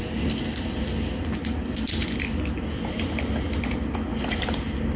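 Scattered light clicks and taps of a small screwdriver against the metal drive shaft of an RC car as it works a tiny grub screw loose, with one sharper click about one and a half seconds in, over a steady low hum.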